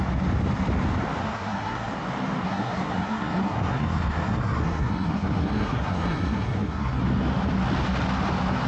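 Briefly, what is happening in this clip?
Airliner engines running loud and continuous.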